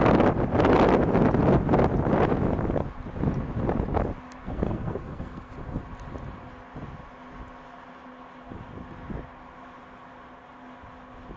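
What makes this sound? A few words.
wind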